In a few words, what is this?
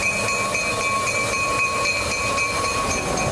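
train whistle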